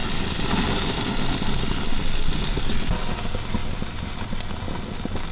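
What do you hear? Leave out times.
Bacon-wrapped teal poppers sizzling on a gas grill's grate over open flame, a steady hiss with a few light clicks of metal tongs.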